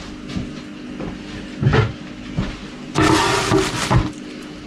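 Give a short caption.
Kitchen handling sounds: scattered knocks and thumps.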